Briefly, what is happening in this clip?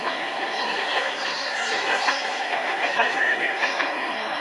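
Train running on the San'in Main Line.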